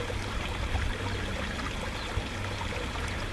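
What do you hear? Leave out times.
Water trickling and running steadily into a pond.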